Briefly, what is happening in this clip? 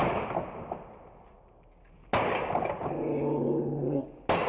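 Heavy battle axe chopping into a wooden pallet.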